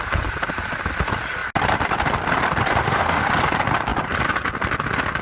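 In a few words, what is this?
car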